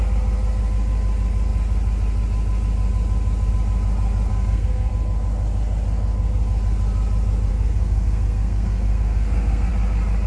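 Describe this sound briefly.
EMD GL18B locomotive's eight-cylinder 645 diesel engine running steadily and loudly.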